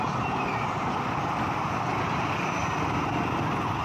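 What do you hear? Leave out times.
An emergency vehicle's siren sounding continuously, pitched in a band that sweeps up and down, over the rumble of slow city traffic.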